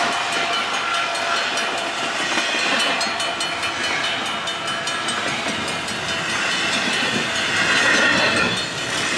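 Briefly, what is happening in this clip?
Double-stack intermodal well cars rolling past at speed, their steel wheels clattering on the rails, with high-pitched squeals that rise and fall.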